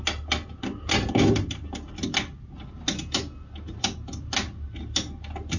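Irregular sharp clicks and clacks, a few a second, with a louder knock about half a second in, as a hand twists and seats a keyed ignition switch in a metal dash panel.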